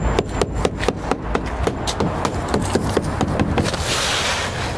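Hand hammer driving roofing nails through asphalt shingles over a plastic intake vent: a quick run of sharp strikes, about three or four a second. About four seconds in the strikes give way to a brief scraping hiss.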